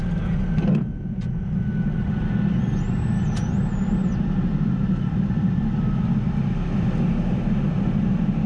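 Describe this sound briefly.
Steady heavy rumble in a jet's cockpit during the landing roll on a snowy runway: engine and wheel noise.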